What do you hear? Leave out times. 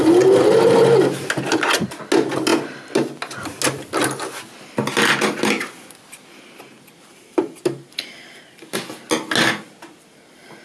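Janome 725s sewing machine stitching a straight seam.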